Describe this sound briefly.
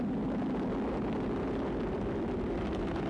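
Rocket engine at launch: a loud, steady rushing noise, strongest low down, that comes in suddenly and stays level.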